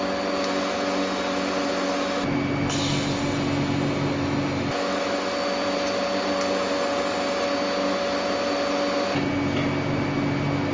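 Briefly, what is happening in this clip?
TIG welding arc from an Everlast multi-process welder on steel tubing: a steady hissing buzz with a constant hum.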